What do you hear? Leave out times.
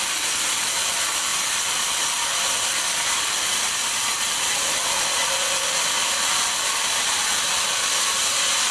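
Sawmill band saw ripping a teak log lengthwise: a steady high hiss of the blade cutting through the wood, with a faint whine underneath.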